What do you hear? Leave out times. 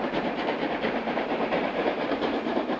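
Steam locomotive climbing a steep gradient, its exhaust beats running steadily.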